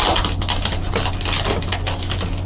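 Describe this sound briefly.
Plastic and foil wrapping of a trading card pack crinkling and tearing as it is pulled open, with cards and cardboard being handled.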